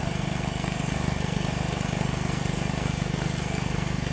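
Fishing trawler's diesel engine idling with a steady, fast, even throb.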